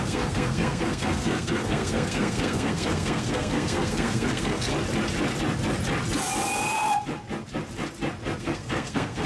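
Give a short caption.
Steam locomotive heard from the footplate while running, a steady dense noise with an even beat.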